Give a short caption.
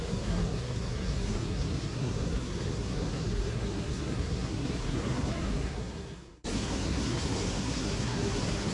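Steady rush of water pouring through a small river's spillway, an even roar with no rhythm.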